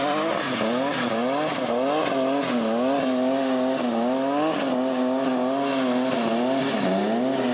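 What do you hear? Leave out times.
Turbocharged BMW M50B28 inline-six in an E34 528 running at high revs during a long burnout, tyres spinning and squealing, with the engine pitch wavering up and down.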